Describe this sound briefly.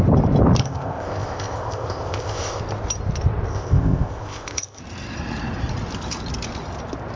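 Trad-climbing rack jangling: carabiners and gear on a climber's harness clinking in scattered light clicks as he moves up the rock.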